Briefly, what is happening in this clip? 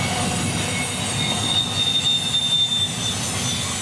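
CN double-stack container train's well cars rolling past: a steady rumble of steel wheels on rail, with high-pitched wheel squeal that comes and goes several times.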